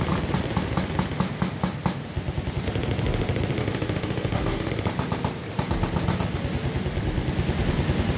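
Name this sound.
machine gun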